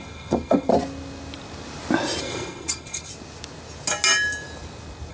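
Steel lawn mower cutting blade being handled as it comes off the blade spindle: three quick metallic knocks about half a second in, a short scrape, then a loud clank with a brief metallic ring about four seconds in.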